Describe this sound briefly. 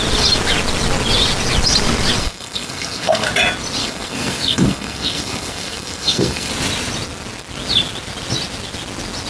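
Small birds chirping repeatedly over outdoor background noise.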